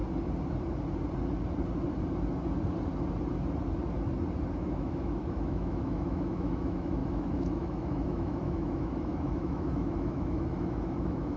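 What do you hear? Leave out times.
Steady cabin drone inside a Boeing 737-900 during its descent: engine and airflow noise heard from a window seat, an even rushing noise over a low hum that does not change.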